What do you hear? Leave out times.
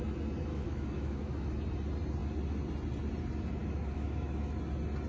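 Steady low rumble of an Airbus A320's jet engines and rushing air, heard inside the passenger cabin during the climb after takeoff, with a faint steady hum over it.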